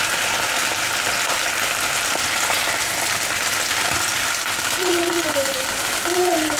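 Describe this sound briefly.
Cabbage wedges sizzling steadily in hot olive oil in a frying pan.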